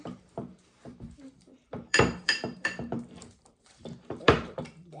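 Spoon knocking and scraping against a bowl while slime is mixed: scattered knocks, a run of ringing clinks about two and a half seconds in, and a loud knock about four and a half seconds in.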